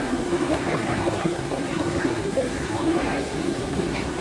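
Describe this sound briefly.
Steady rush of water from water-park fountains and pool, under the chatter and calls of many people and children around the pool.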